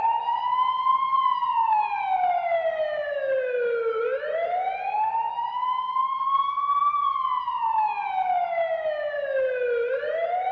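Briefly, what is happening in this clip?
Emergency siren wailing.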